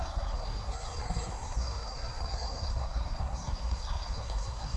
06:00 Berlin Buch, Lietzengraben - wetland ambience
Deutschland, 14 April 2022, 06:00